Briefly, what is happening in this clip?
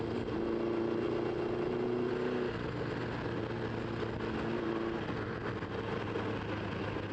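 Honda CB500 Four's air-cooled inline-four engine under way on the road.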